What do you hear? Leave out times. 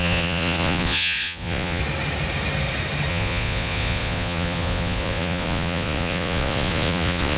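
Steady rushing water around a river-rapids raft ride.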